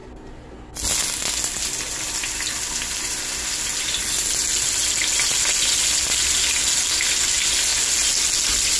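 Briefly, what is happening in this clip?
Sliced sausage frying in hot oil in a nonstick wok.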